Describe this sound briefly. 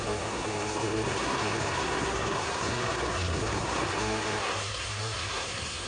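Brazing torch burning steadily with a rushing hiss and low rumble while it heats a brazed copper joint on an air handler's TX valve to unsweat the line.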